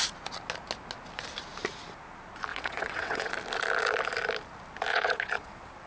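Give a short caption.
Instant coffee mix tipped from a stick sachet into a wooden kuksa cup, two soft hissing pours.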